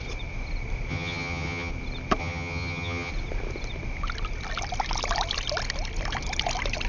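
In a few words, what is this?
water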